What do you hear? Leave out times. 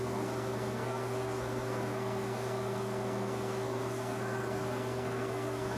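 Steady machinery hum with several constant pitches over an even hiss, unchanging throughout.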